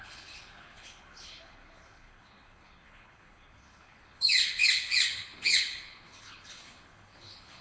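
Rose-ringed parakeets screeching: a quick run of four harsh calls about four and a half seconds in, with only faint background between.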